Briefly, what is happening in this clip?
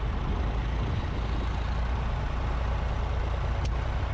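Massey Ferguson 35's three-cylinder diesel engine running steadily under load, pulling a two-furrow mounted plough through the soil.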